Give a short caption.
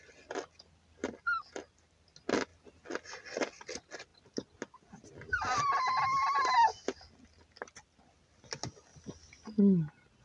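Crunching and chewing of hard chunks of cornstarch eaten by the mouthful, a rapid run of crisp crunches. A small dog whines now and then.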